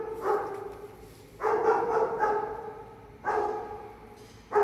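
Bernese mountain dog barking in a steady series, a bark or two about every second and a half: a search-and-rescue dog's bark alert, staying on a found hidden person.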